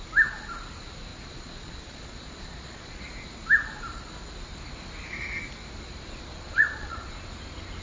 Bird and Stream
Zoom H4n+Rode NT4(soundmap 20120711-20 )